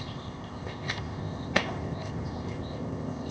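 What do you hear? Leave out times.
Knives and forks clicking and scraping against a wooden board and plate while cutting grilled meat.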